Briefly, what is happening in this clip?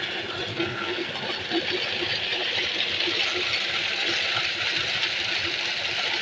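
Heavy stream of water gushing from a tube-well pump's PVC discharge pipe into a concrete tank, with the pump's engine running steadily beneath it.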